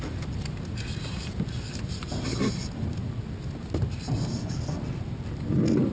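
Levelwind baitcasting reel loaded with braided line being cranked against a hooked fish, a soft scratchy winding with faint ticks, over a steady low rumble.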